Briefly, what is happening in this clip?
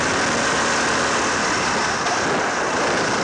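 Go-kart engine running hard at lap speed, its pitch climbing and dropping over and over as the throttle is opened and lifted through the corners, under a dense hiss of noise.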